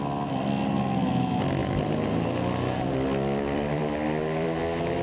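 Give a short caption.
A 140cc pit bike's engine, heard from onboard at race pace. The revs climb hard out of each corner and drop as the rider backs off for the next, over and over through the lap, with wind rushing over the microphone.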